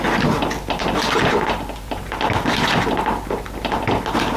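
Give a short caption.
Hand crimping tool being squeezed again and again to crimp a terminal lug onto a cable end: a series of irregular sharp clicks and taps.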